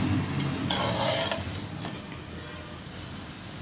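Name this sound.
kitchen utensils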